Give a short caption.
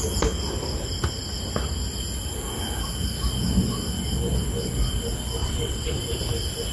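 Forest insects buzzing, several steady high-pitched tones held throughout.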